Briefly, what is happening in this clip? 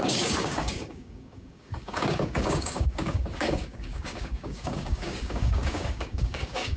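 Kittens wrestling and tumbling on the fabric floor of a pop-up pet playpen: irregular soft thumps, scratching and rustling of paws and bodies on the cloth.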